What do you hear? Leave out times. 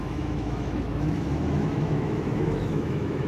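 Claas Arion tractor's diesel engine running steadily.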